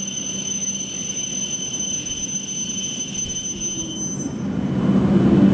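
Electrical equipment and blowers of a standing E7 series Shinkansen train. A steady high whine cuts off about four and a half seconds in, and a fan-like rushing noise with a steady low hum then rises and holds.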